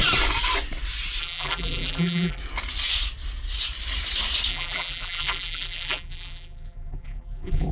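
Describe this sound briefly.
Steel tape measure blade being fed down a well casing and drawn back out, making irregular scraping and rubbing noises against the pipe, with a few sharp clicks.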